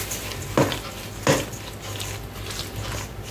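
A metal spoon stirring a minced chicken and breadcrumb mixture in a stainless steel bowl. It knocks sharply against the bowl twice, about half a second in and again under a second later.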